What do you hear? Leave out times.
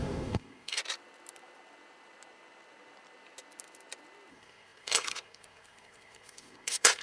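Small parts being handled: scattered light clicks and clinks of plastic pieces, metal bolts and ball-joint studs knocking together and set down on a wooden bench.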